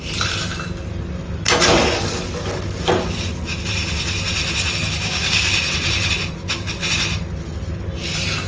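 Salt-roasted peanuts and hot salt being scooped out of a kadhai with a wire-mesh strainer: the nuts rattle and clink in the strainer while the salt sifts through the mesh back into the pan, with a sharper knock against the pan about one and a half seconds in. The crisp rattle is the sign that the peanuts are roasted through and crunchy.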